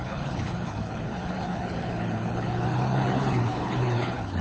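Suzuki Jimny 4x4 engine working under load as it crawls over rutted dirt, its pitch rising and falling with the throttle and climbing again near the end.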